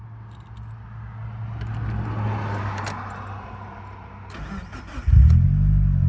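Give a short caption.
A 1996 Mitsubishi Lancer Evolution IV's turbocharged 2.0-litre 4G63 four-cylinder.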